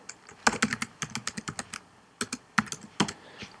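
Typing on a computer keyboard: runs of quick keystrokes with a brief pause about two seconds in, then another run.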